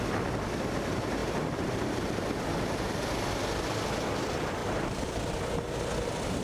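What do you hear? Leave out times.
Go-kart engine running at speed, its pitch rising and falling through the corners, under heavy wind buffeting on the kart-mounted camera's microphone.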